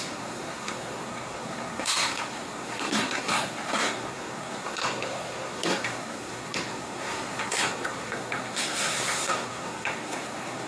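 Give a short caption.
Tripod legs being extended by hand: the plastic lever-lock leg clamps snap open and shut and the metal leg sections clack, a run of irregular clicks with a couple of brief sliding rasps.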